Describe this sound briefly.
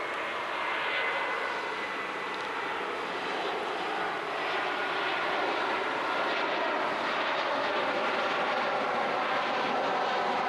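Boeing 737-400's CFM56-3 turbofan engines on final approach at landing thrust.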